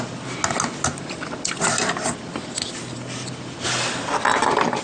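Hard plastic parts of a Bandai G-Frame Gundam figure being handled and pressed together: a scattering of short clicks and light rattles.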